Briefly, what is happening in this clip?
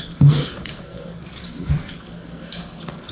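People eating by hand from ceramic bowls: short wet chewing and smacking sounds and scattered small clicks of fingers and a spoon against bowls.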